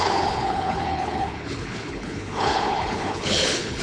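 A man breathing hard through his nose as he sets up over an atlas stone, bracing for a 160 kg lift, with a sharper breath near the end.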